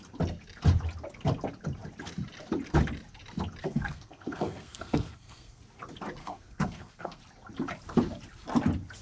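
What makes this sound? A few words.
water lapping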